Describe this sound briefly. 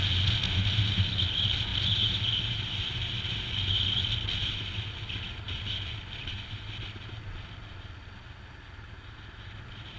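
Royal Enfield Himalayan's single-cylinder engine running as the motorcycle rides along, with wind rushing past.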